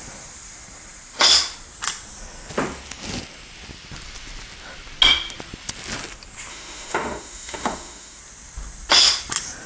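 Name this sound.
water pump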